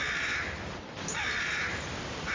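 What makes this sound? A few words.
crow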